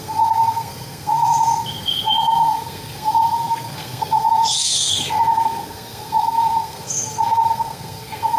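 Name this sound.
bird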